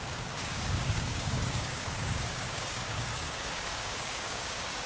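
Steady heavy rain falling on a wet street and pavement, with a low rumble of thunder swelling about a second in.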